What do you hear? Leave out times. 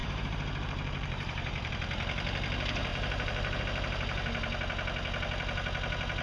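Satoh Mitsubishi Bull compact tractor engine running steadily, its loudness dipping and swelling a little as the tractor drives and works its front loader in loose dirt.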